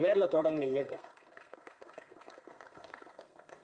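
A man speaking into a microphone for about a second, then about three seconds of faint, scattered audience clapping.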